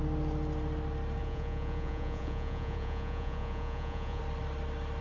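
Steady low mechanical hum with a few faint steady tones above it, running unchanged; one of the higher tones drops out about halfway through.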